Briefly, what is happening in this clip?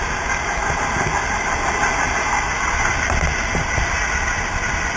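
Mountain bike rolling fast over a dirt trail.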